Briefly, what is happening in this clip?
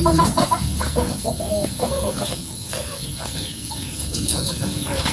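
Chickens clucking faintly off and on, with many short high chirps in between.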